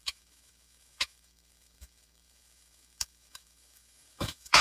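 A few faint scattered clicks, then two louder sharp snips near the end as scissors cut through a strip of rhinestone mesh.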